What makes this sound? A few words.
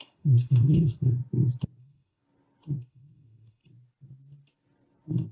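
computer mouse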